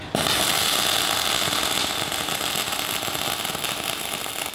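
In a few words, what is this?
welding arc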